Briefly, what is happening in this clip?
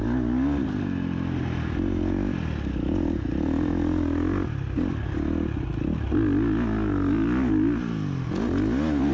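1996 Honda CR125's two-stroke single-cylinder engine being ridden, revving up and falling off over and over.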